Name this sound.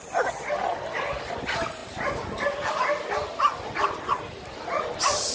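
dog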